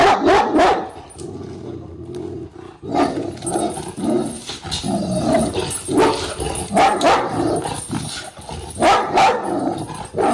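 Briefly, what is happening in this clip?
A one-year-old Kangal dog barking deeply over and over, with growling between the barks. It is guarding against strangers it is unhappy about standing outside its enclosure.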